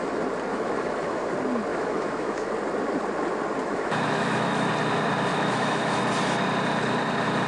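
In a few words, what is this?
machinery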